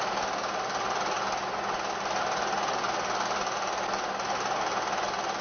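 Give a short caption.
Home-movie film projector running steadily, its motor humming and its film mechanism clattering in a fast, even rattle.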